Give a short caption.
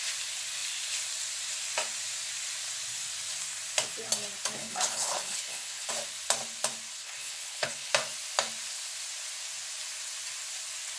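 Minced beef and onion sizzling in a frying pan, with a slotted metal spatula scraping and clacking against the pan as the meat is stirred and turned.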